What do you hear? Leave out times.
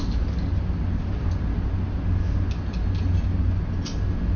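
A steady low hum.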